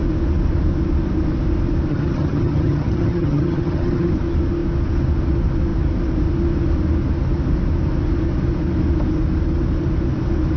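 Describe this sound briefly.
Steady low rumble inside the cabin of a Boeing 787-9 taxiing to the runway, with its engines at low taxi power.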